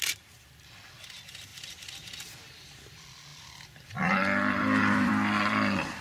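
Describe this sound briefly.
Lionesses attacking a Cape buffalo.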